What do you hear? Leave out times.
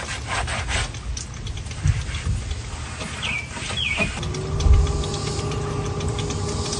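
Microfiber towel wiping a car's grille and bumper, with light clicks and handling knocks.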